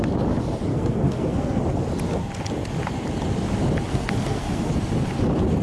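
Wind buffeting the camera microphone: a steady low rumbling noise.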